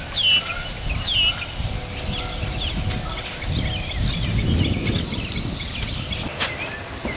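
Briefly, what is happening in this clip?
Farmyard ambience.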